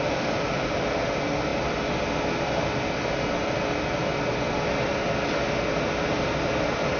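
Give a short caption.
Siemens Taurus electric locomotive of ÖBB class 1116 standing with its cooling fans and electrics running in a steady hum.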